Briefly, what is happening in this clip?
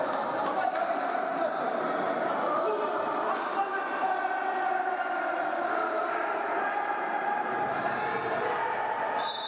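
Futsal ball being kicked and bouncing on a sports-hall floor, with players' voices echoing in the large hall.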